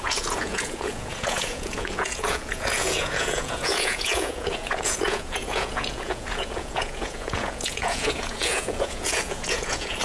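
Close-miked eating sounds: chewing and biting, a dense, irregular run of mouth clicks and smacks.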